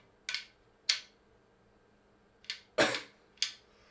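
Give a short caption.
Sharp clicks and knocks from a tripod's leg latches and fittings being worked by hand, coming in scattered groups.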